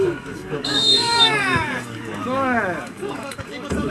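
Distant men's voices shouting and calling across a football pitch just after a goal, with a short high steady tone about a second in.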